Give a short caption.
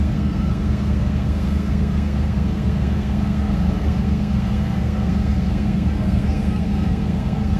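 Steady running noise of a diesel multiple-unit train heard from inside the carriage: a low engine and wheel-on-rail drone with a steady hum over it.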